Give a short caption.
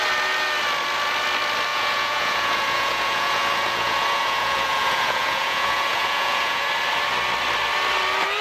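Corded electric Oregon self-sharpening chainsaw running under load as it cuts down through a thick black locust log. Its motor whine sags in pitch as the chain bites in, wavers.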